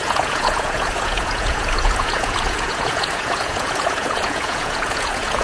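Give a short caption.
Mountain stream flowing, a steady, even rush of running water.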